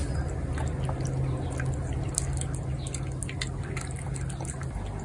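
A cat eating shredded chicken from a plate: faint, scattered wet clicks of chewing and licking, over a low steady hum.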